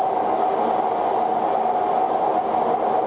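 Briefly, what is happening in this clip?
Steady roar of F/A-18 cockpit noise in flight, the rush of air and engine noise heard inside the canopy, even and unchanging, with a faint high steady whine.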